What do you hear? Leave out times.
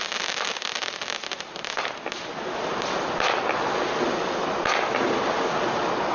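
Fireworks.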